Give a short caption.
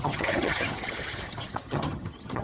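Capybaras splashing and churning shallow muddy water as they roll and tussle: irregular slaps and sloshes.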